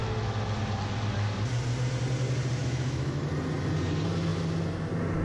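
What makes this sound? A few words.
outboard motor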